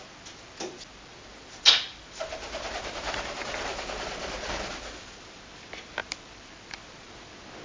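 A sharp knock about one and a half seconds in, then a couple of seconds of rapid rattling and rustling as the camera is handled and moved, with a few faint clicks after it.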